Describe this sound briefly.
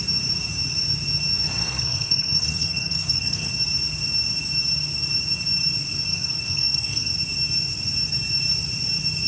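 Insect chorus droning outdoors: a steady, unbroken high-pitched whine over a low rumble.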